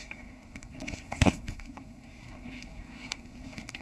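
Two dogs, a German Shepherd and a Shih Tzu, scuffling on a blanket: fabric rustling and scattered paw clicks, with one louder knock about one and a half seconds in.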